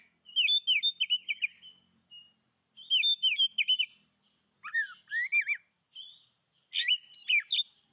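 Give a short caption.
Oriental magpie-robin (black-breasted kacer) singing a long, varied run of short phrases, many with sharp downward sweeps, in quick bursts with brief pauses between them.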